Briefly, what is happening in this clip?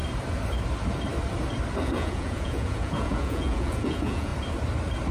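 Electric commuter train running, heard from inside the driver's cab.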